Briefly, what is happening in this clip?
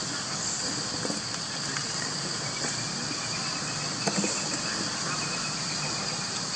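Steady high-pitched chorus of insects.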